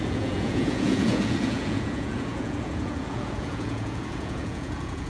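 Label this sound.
train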